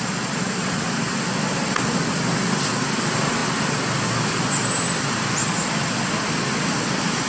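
Steady outdoor background hiss, broken by one sharp click about one and a half seconds in and two faint high chirps about halfway through.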